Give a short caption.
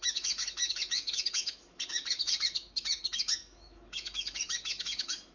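Olive-backed sunbird singing.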